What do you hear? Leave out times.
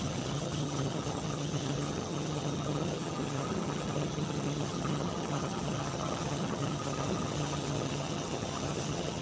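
Steady engine and road noise of an open motor vehicle travelling at speed, heard from on board, with a faint steady whine above the drone.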